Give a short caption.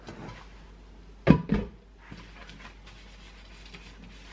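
Washing a pot and its glass lid at a stainless kitchen sink: tap water running in short spells, a sponge scrubbing, and the lid and pot knocking against the sink, with several sharp knocks.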